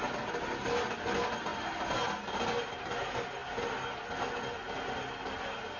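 Rubber granulator running and chopping strips of scrap rubber into crumbs: a steady machine noise with a cluster of sharp cracks and clatter between about one and three seconds in as the strips are fed into the blades.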